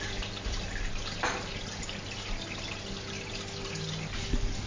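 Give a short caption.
Aquarium water bubbling and trickling from the aeration, over a steady low hum.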